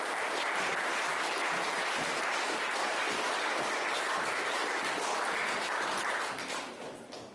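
Audience applauding: many hands clapping together, steady and loud, then dying away over the last second or two.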